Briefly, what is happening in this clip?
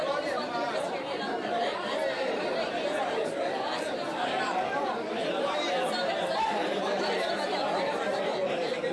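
Several people talking over one another: mixed, overlapping conversation among a seated group.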